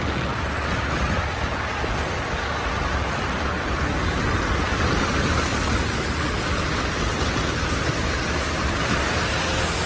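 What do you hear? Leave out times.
Wind rushing over the microphone and steady road noise from a vehicle moving at speed through traffic.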